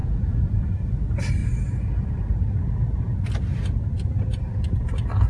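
Steady low rumble of a car driving slowly, heard from inside the cabin, with a few brief clicks.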